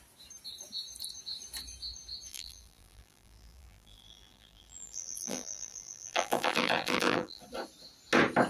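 Socket ratchet wrench clicking in two quick runs as bolts are undone on a Simca Aronde engine, the second run near the end the loudest. Faint high chirping sounds in the first few seconds.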